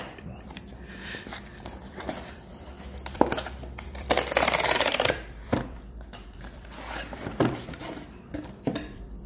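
A perforated tear strip being ripped off a kraft cardboard mailer box, heard as one loud tearing rip lasting about a second near the middle. Light knocks and rustles of the cardboard being handled come before and after it.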